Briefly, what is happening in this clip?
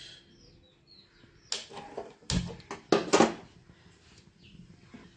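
Gas stove burner being turned on and lit: a few sharp clicks and knocks, the loudest at the moment the flame catches on the burner.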